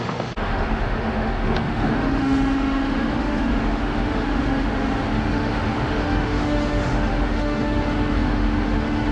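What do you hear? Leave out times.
Large engines running with a steady hum.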